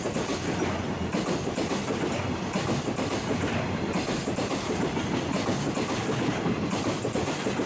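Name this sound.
freight train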